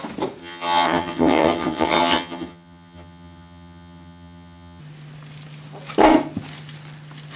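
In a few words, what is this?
voice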